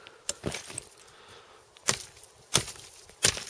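Gerber Bear Grylls parang chopping a thin branch in about five sharp, separate blows. The springy branch flexes under the blade, so it takes several strikes to cut through.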